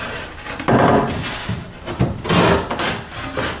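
A Paulownia wood panel being worked into a tight fit, rubbing and scraping against the neighbouring board in a few short, irregular pushes.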